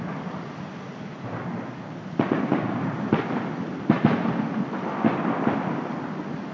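Aerial fireworks shells bursting: a fading rumble from the previous burst, then about half a dozen sharp bangs from about two seconds in, each trailing off in a rolling rumble.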